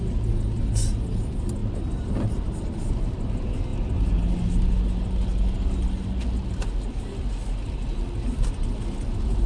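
Inside a moving car's cabin on a wet highway: a steady low rumble of road and engine noise picked up by the dash cam, with a faint hum for a couple of seconds near the middle.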